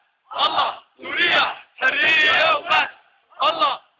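Crowd of protesters chanting slogans in unison: loud shouted phrases of about half a second to a second each, with short pauses between them.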